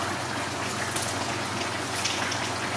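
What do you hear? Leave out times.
Fish in lemongrass-paste sauce sizzling in a wok on a gas burner: a steady hiss with scattered crackles and pops.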